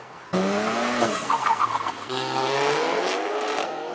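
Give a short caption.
Volkswagen Golf Mk7 R's turbocharged 2.0-litre four-cylinder engine revving and accelerating hard in several joined clips, its pitch climbing and dropping repeatedly.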